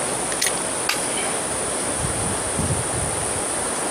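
Two sharp metal clicks, about half a second and a second in, from vise-grip locking pliers being clamped onto a screw-in gate hinge pin, over a steady high insect hum.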